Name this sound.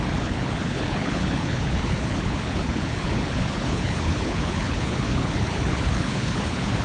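ocean waves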